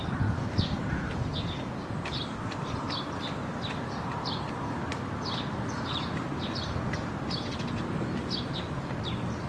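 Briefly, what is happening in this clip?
Outdoor ambience with a small bird chirping over and over in short, quick notes over a steady background hiss.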